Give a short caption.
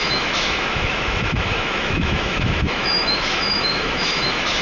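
Outdoor ambience of small birds chirping over a steady hiss, with clusters of soft low thuds.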